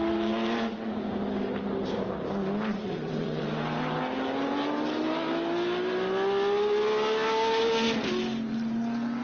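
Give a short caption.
Several historic racing car engines running hard on a circuit, their notes rising through the gears and dropping at each upshift or lift.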